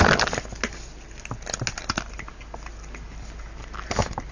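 Plastic pet-food bag crinkling briefly as it is handled, followed by scattered faint clicks and crackles.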